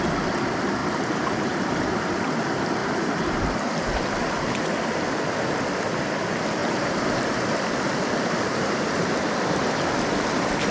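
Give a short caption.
River water running and rippling over rocks in the shallows, a steady rushing noise.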